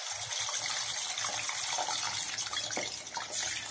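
Fish pieces frying in hot mustard oil in a kadhai: a steady sizzling hiss with scattered crackles and spits as the pieces go into the oil.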